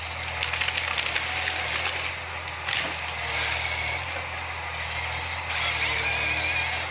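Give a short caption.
Forestry harvester at work: its diesel engine runs steadily under load, with a high wavering whine coming and going and occasional sharp knocks.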